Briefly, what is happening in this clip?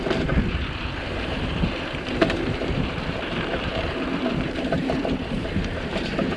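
Mountain bike being ridden over rough ground.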